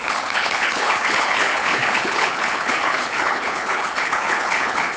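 An audience applauding steadily. A few sharp, loud claps near the start come from hands clapping close to the podium microphone.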